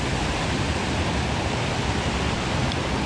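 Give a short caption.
Steady rushing of water pouring over a low concrete weir.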